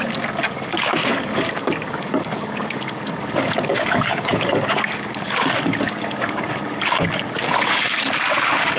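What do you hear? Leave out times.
Paddling a small outrigger canoe: the paddle dips and splashes irregularly, with water lapping and sharp knocks against the hull.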